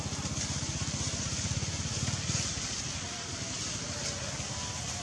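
An engine running with a fast, steady low pulse, louder for the first couple of seconds and easing off a little about halfway through.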